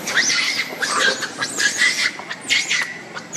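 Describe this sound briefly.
Young long-tailed macaque screaming in distress as it is chased.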